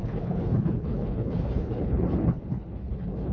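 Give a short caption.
KA Pangandaran passenger train running: a steady rumble of wheels on rails with a constant low hum, and a few sharp knocks.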